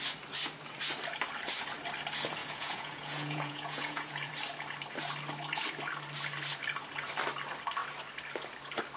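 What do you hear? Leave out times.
Trigger spray bottle of bug and tar remover spritzing onto a car's front end.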